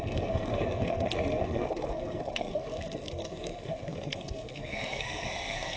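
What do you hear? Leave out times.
A scuba diver breathing through a regulator underwater: hissing inhalations alternate with louder bursts of exhaled bubbles, about three breath cycles.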